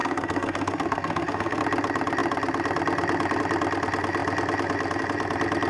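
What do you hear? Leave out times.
3-inch scale Case steam traction engine running as it is driven, a steady mechanical clatter with a fast, even beat.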